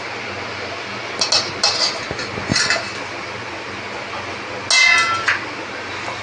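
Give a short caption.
Steel plate and stainless-steel mixer-grinder jar clinking together as tomato pieces and garlic cloves are tipped into the jar: a handful of sharp clinks.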